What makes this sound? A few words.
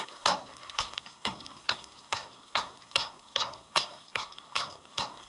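ice chopping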